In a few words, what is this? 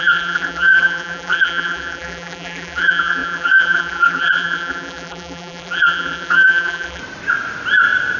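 whistling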